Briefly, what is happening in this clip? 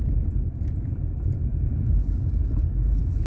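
Low, steady rumble of a car's engine and tyres, heard from inside the cabin as it drives along a street.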